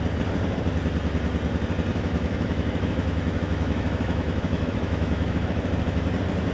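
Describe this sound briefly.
Yamaha Apex snowmobile four-cylinder four-stroke engine idling steadily on its first start-up, running on a MicroSquirt aftermarket ECU with no exhaust system fitted yet.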